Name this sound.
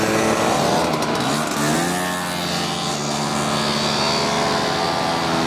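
moped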